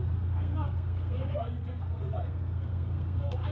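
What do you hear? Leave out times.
A steady low machine hum runs throughout.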